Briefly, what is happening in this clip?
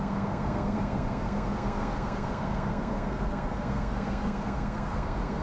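Steady engine and tyre noise heard inside a car driving at speed along a city road, with a constant low hum.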